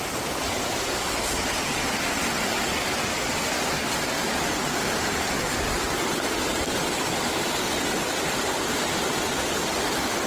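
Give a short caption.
Mountain creek rushing over rocks.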